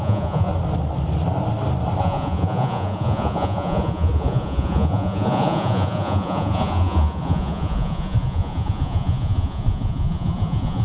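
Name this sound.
car engine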